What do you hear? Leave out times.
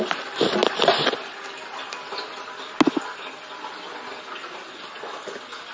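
Handling noise of a camera being moved low over a tiled floor.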